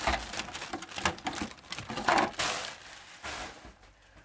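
Thin plastic packing bag rustling and crinkling in a series of irregular handfuls as it is pulled out of a cardboard box, dying away in the last second.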